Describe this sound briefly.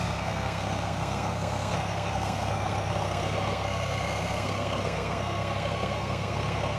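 Swaraj 855 tractor's three-cylinder diesel engine running steadily under load, driving a rotavator through paddy stubble; it grows a little louder as the tractor comes closer.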